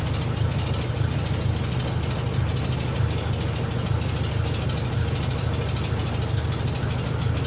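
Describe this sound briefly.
A steady low hum.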